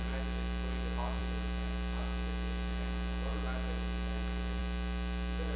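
Steady electrical mains hum with many overtones, a constant buzz on the recording. A faint voice comes through in short snatches now and then.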